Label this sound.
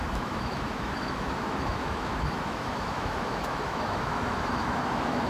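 insect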